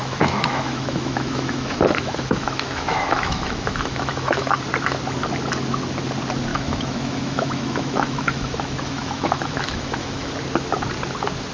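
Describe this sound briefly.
Low steady hum of a distant motorboat on the lake, with many small clicks and taps scattered through.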